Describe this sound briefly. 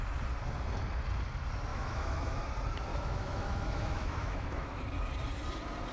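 Electric dirt bike riding along a trail.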